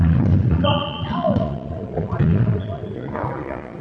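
Dodgeballs smacking and bouncing on a gym floor, with a sharp smack right at the start and several lighter knocks after it, amid players' shouts.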